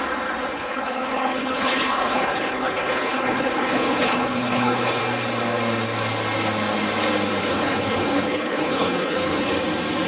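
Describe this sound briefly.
Bombardier Dash 8 Q400 turboprop climbing out after takeoff and passing overhead: a propeller drone made of many even tones.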